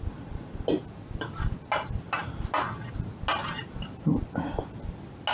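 A metal fork clinking and scraping against a stainless steel saucepan and a china plate while forking rice out of the pan: a series of short, irregular clinks, roughly two a second.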